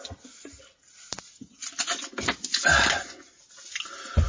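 A person drinking from a plastic water bottle, with small clicks and rustles of the bottle and mouth, then the bottle set down on the counter with a low thud near the end.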